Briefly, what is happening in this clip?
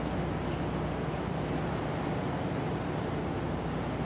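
A river cruise boat under way, heard from its open-sided cabin: a steady low engine drone mixed with the rush of water and wind along the hull.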